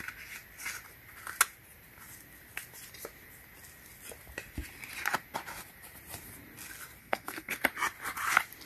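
Small cardboard lighter boxes being handled and closed by hand: scattered light clicks, taps and rustles, one sharper click near the start and a busier run of them in the second half.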